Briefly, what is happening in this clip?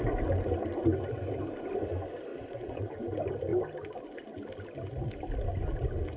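Muffled underwater sound picked up by a camera in its waterproof housing.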